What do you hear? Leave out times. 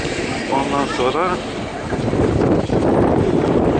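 Wind rumbling on the camera microphone over outdoor street noise.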